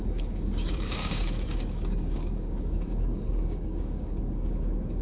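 Steady low rumble of a vehicle idling, heard from inside the car's cabin, with a brief soft noise about a second in.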